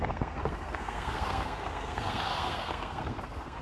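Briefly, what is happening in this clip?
Road noise of a car driving along a street, heard from the car.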